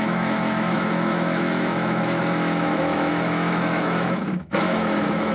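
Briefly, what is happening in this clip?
Reciprocating saw running steadily as its blade cuts through the sheet-metal cowl panel under a truck's windshield.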